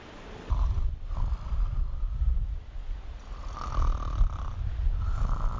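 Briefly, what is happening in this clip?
A man snoring.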